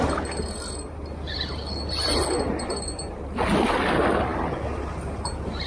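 Water washing against the rocks of a groyne in a few surges of splashing that swell and fade, over a steady low hum.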